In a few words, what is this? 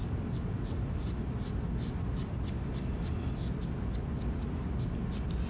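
paintbrush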